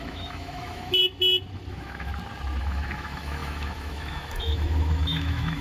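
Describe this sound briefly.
Motorcycle riding along a street, its engine and road noise a steady low rumble.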